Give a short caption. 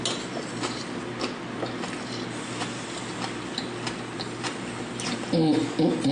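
Soft chewing and faint small clicks of fingers picking through rice and shrimp on a plate, over a steady low hum.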